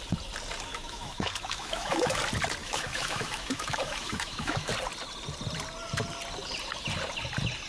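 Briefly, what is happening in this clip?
Paddles splashing and dipping as a small wooden canoe is paddled across still water, with many small irregular knocks and splashes over a faint steady hiss.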